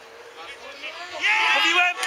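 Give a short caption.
Shouting voices on a football pitch.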